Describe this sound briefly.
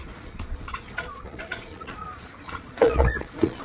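Farm animals calling.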